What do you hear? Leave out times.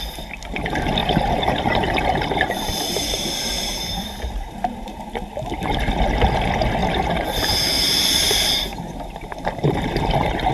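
A scuba diver breathing through a regulator underwater.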